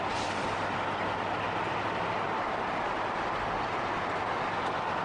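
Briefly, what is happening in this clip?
A moving pickup truck in city traffic, heard with the window open.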